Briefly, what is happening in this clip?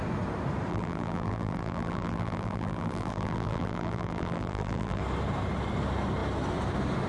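Steady low mechanical drone with a continuous outdoor noise bed, unchanging throughout.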